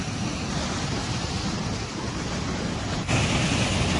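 Fast water rushing and churning through a narrow earthen channel, a steady rush of white water that gets louder and brighter about three seconds in.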